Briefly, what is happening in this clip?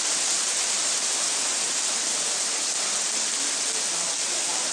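Heavy storm rain pouring down steadily, a constant rush with no letup.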